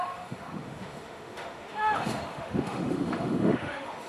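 Raised voices calling out across a football ground in two short bursts, about two seconds in and again near the end, with a couple of dull knocks between them.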